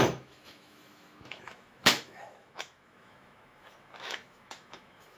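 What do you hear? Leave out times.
Irregular knocks and clicks as steel bolts, a shaft and ball bearings are handled and fitted into polyamide pallet-jack rollers on a workbench.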